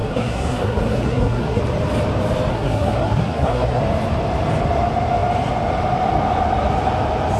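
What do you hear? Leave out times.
Kawasaki–Nippon Sharyo C751B metro train heard from inside the carriage, its traction motors whining as it accelerates.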